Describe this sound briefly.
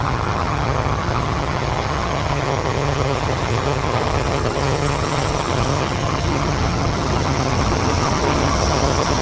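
Road traffic and a train at the station.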